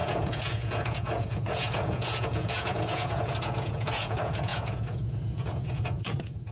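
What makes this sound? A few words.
ratchet wrench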